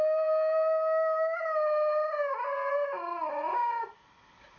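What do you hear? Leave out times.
Shetland sheepdog howling.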